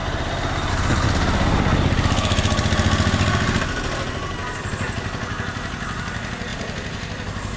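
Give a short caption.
A motor vehicle's engine passing close by on the road.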